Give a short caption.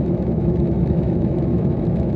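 A Boeing 737 MAX 8's CFM LEAP-1B jet engines at high power heard inside the passenger cabin during liftoff and climb-out: a loud, steady rumble with a steady low hum running through it.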